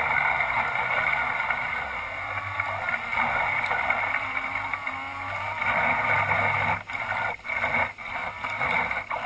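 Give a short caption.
Twin-propeller radio-controlled model boat's drive motors and propellers whirring steadily as it runs across the water, heard from the boat's own deck. The motors cut out briefly a few times, stutter on and off.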